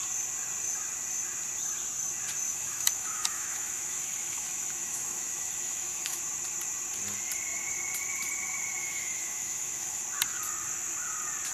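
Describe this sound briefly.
Chorus of summer insects: a steady, high-pitched drone with a fast, even pulse, with a few faint calls and clicks over it.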